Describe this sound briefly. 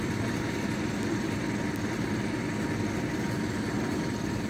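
Steady low engine hum from road vehicles idling at a closed railway level crossing, level and unbroken throughout.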